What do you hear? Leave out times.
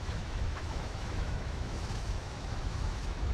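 Wind buffeting the microphone over a steady wash of surf and waves.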